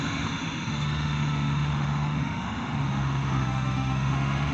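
Kubota tractor's diesel engine running steadily as it works a muddy rice paddy, its pitch dipping slightly about three seconds in.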